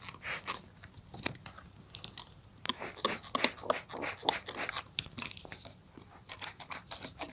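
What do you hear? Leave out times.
Packaging crinkling and rustling as it is handled and opened, in clusters of faint crackles.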